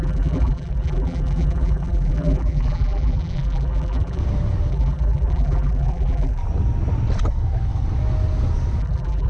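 Wind rumbling on a helmet camera's microphone during a fast mountain-bike descent over groomed snow, with the rolling noise of the bike, a few sharp clicks and rattles, and a faint thin whine.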